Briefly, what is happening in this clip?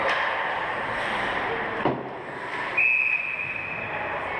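Ice hockey arena sound during play: a steady wash of skates on ice and voices in the rink.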